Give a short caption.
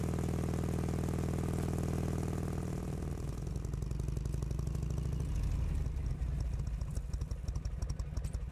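Harley-Davidson Shovelhead FLH's V-twin engine running at a steady speed.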